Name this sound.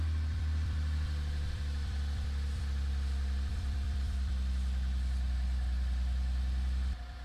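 car engine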